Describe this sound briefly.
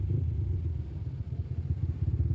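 A large truck diesel engine running with a low rumble, its level rising and falling.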